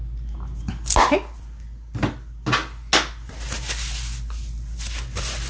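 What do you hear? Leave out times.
Makeup products being handled.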